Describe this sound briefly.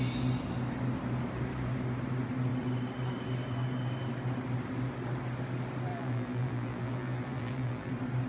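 Taiwan Railways EMU800 electric multiple unit at the platform, its onboard equipment giving a steady low hum.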